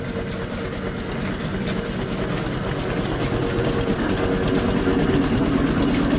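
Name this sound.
traction engine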